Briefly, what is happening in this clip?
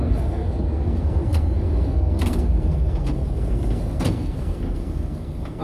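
Historic 1926 tram car running through a concrete tunnel, a heavy low rumble of wheels on rails.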